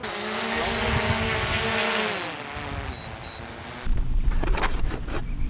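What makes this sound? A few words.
drone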